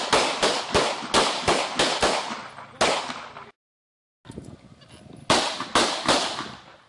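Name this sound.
gunfire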